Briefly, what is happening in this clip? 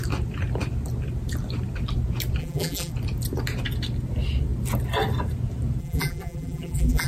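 Close-miked chewing of lobster and salmon: soft, wet mouth clicks and smacks scattered irregularly.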